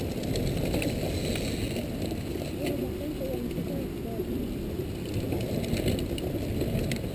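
Mountain bikes coming down a dirt track, with scattered ticks and clicks over a steady low rumble.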